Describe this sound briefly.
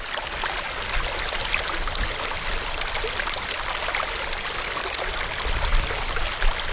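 A small stream of running water trickling and splashing over stones as it flows into a reservoir.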